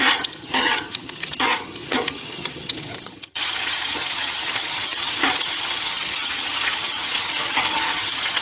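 A metal spatula scrapes and taps across a Blackstone steel griddle while scrambling eggs, over a light frying sizzle. A little under three and a half seconds in, the sound cuts suddenly to a loud, steady sizzle of turkey bacon strips frying on the griddle.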